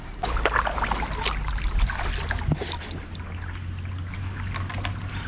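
Fishing kayak on the move: water swishing and light knocks on the hull, over a steady low rumble. The knocks and splashes are busiest in the first couple of seconds.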